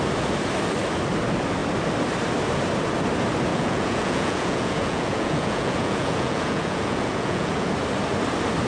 Yesnaby, Orkney - thpool1
Ocean tide at Orkney